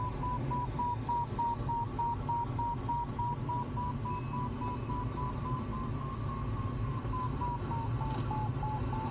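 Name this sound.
variometer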